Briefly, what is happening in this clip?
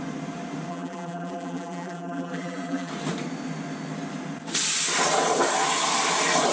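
Plasma torch on a CNC plasma table cutting 1/8-inch hot-rolled steel plate.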